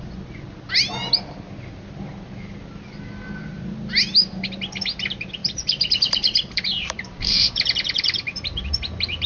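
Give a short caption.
European goldfinch singing.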